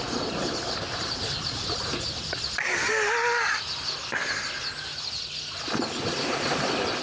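Birds chirping in the background, with a sharp click about two and a half seconds in followed by a short, wavering call lasting under a second.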